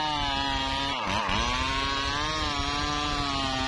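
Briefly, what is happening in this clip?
Two-stroke Stihl chainsaw at full throttle, cutting into the base of a big rain tree (trembesi) trunk. The engine note sags under the load of the cut and picks up again several times.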